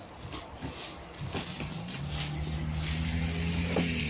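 A car engine running close by, a low steady hum that grows louder from about halfway through. Light rustling of grocery packaging being handled.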